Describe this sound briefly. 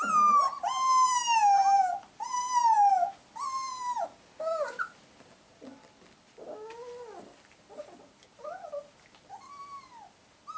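Golden retriever puppies whimpering.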